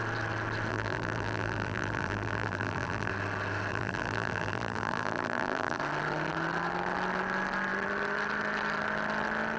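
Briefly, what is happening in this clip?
Motorcycle engine running under way with wind rush on the microphone. The engine note holds low.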